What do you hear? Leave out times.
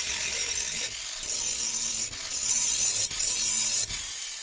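Angle grinder grinding the steel blade of an old meat cleaver.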